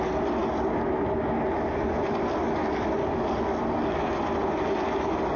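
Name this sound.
race car engines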